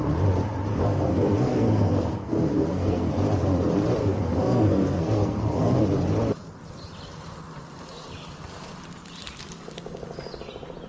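Hand-crank broadcast seed spreader being cranked while seeding: a steady whirring, rattling gear noise with a wavering pitch. It cuts off about two-thirds of the way through, leaving faint outdoor background with a few bird chirps.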